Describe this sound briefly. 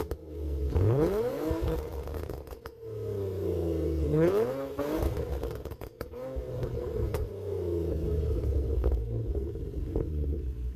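Nissan Altima SE-R's 3.5-litre V6 being free-revved while parked, heard from behind its dual exhaust: repeated quick blips that rise sharply and fall back, with the engine settling between them.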